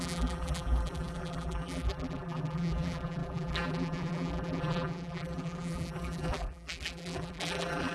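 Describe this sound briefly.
Wheel loader's diesel engine running steadily, with a few sharp knocks along the way.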